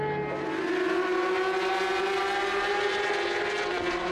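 Superbike racing motorcycles at high revs on track: a loud, steady high-pitched engine note that dips slightly in pitch about a second in.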